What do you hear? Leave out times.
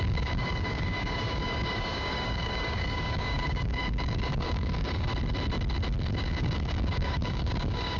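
UH-60 Black Hawk helicopter in flight, heard from the cabin with the side door open: a loud, steady rumble of rotors and engines with a constant high whine over it.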